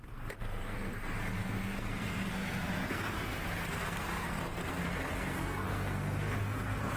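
Foton truck's engine idling steadily with an even low hum. A few short knocks sound in the first half second.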